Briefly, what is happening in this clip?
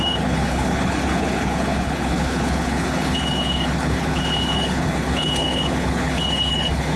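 Kubota SVL90 compact track loader with an AFE SS Extreme forestry mulcher running steadily, its diesel engine a constant drone.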